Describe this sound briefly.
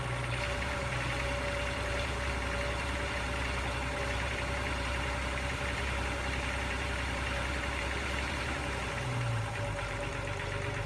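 Perkins P6 six-cylinder diesel engine being cold-started. It turns over with an uneven rhythmic beat.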